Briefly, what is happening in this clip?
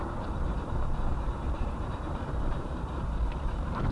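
Loud, steady rumble of a vehicle in motion.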